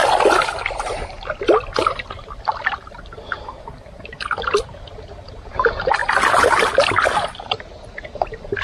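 Shallow pond water splashing as a large common carp thrashes and is handled into a plastic tub. The splashing comes in bursts: about a second of it at the start, a short splash near two seconds, and a longer spell about six to seven seconds in.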